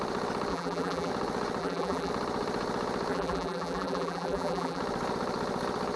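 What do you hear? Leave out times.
The two-cylinder gasoline pony motor of a 1936 Caterpillar RD6 runs steadily, turning over the tractor's three-cylinder diesel.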